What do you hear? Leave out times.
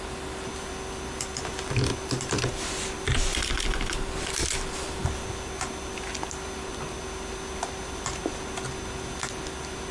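Sparse clicking of computer keyboard keys and mouse buttons.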